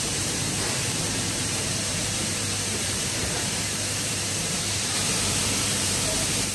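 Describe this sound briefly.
Machinery noise of a coffee-bean packing line running: a steady low hum under a loud, dense hiss.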